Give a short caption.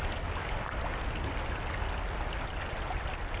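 Steady gentle water noise of a shallow creek running over pebbles, under a low steady rumble, with scattered short, thin, high-pitched bird chirps throughout.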